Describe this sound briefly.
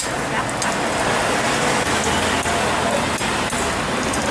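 Scattered sharp metallic clicks and taps of metal cooking tongs against a steel griddle, about eight in all, over a steady background hiss.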